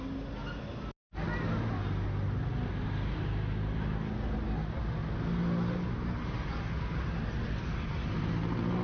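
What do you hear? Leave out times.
Busy road traffic close by, with buses and other vehicles running in a continuous low rumble.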